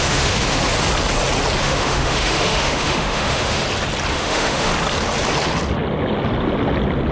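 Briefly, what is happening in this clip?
Seawater surging and splashing as a humpback whale breaks the surface, a loud, steady rushing with no clear strokes.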